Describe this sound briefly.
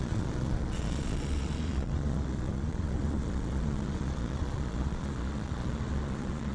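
Royal Enfield Classic 350's single-cylinder four-stroke engine running at low speed amid surrounding road traffic and wind noise.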